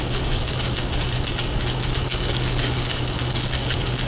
Mile End, Montreal, QC, Canada - Air conditioner broken with water drop by night
Air conditioner broken with water drop by night
REC: DPA 4060, AB